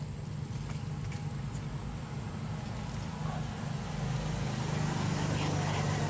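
A steady low engine hum that grows a little louder in the last couple of seconds.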